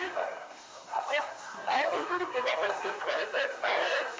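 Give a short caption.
Speech: a man talking continuously over a telephone line.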